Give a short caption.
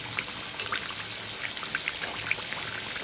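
Hot oil sizzling and crackling around labanga lata pastries deep-frying in a wok, with many small pops.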